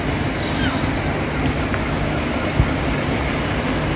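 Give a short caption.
Outdoor woodland ambience: faint, scattered bird chirps over a steady low rumble.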